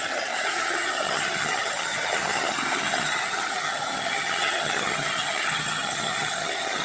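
Mountain stream rushing and splashing over rocks in small cascades, a steady hiss of running water.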